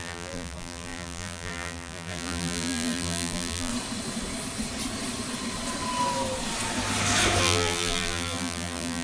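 Hot oil sizzling and bubbling around a batch of sesame-coated dough balls deep-frying in a large wok, a steady hiss that grows a little louder about two seconds in and swells briefly near the end.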